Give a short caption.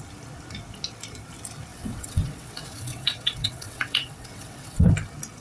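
Spring rolls shallow-frying in hot oil in a frying pan: irregular crackles and small pops of spattering oil over a faint sizzle.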